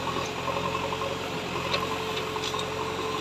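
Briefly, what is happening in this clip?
JCB 3DX backhoe loader's diesel engine running steadily while the backhoe digs soil, with a steady higher tone over the engine drone.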